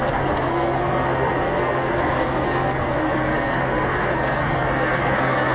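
A vehicle driving: a steady engine hum under even road and cabin noise, with no impact.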